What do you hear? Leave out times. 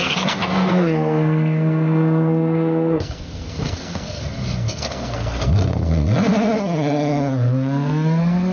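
Rally cars, Mk2 Ford Escorts among them, driven hard one after another on a tarmac stage: engines revving up through the gears, dropping off under braking for bends and pulling away again.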